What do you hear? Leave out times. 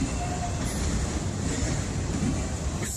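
Autorack freight cars of a CSX train rolling past close by: a loud, steady rumble of steel wheels on rail.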